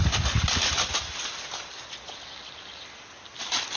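Crows flapping their wings inside a chicken-wire trap cage, a quick run of soft thumps in the first second and a half, then quieter, with a few sharp clicks near the end.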